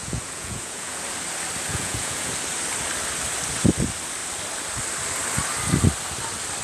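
Steady rushing splash of an ornamental water fountain, growing slightly louder, with a few brief low thumps.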